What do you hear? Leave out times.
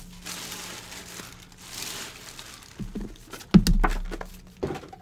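Sealed baseball card boxes being handled and set down on a table.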